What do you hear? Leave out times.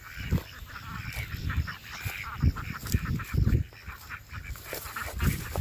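Waterfowl calling repeatedly, with honking, quacking calls, over footsteps crunching on dry, cracked earth and brushing through dry scrub, with irregular low thuds.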